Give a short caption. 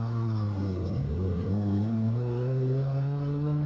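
Three-rotor Mazda RX-7's street-ported rotary engine pulling hard on the street with no boost.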